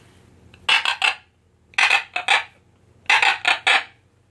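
Scarlet macaw making short, raspy vocal bursts in three groups of three or four, with short silences between the groups.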